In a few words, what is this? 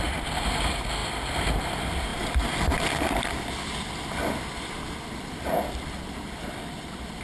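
kayak paddling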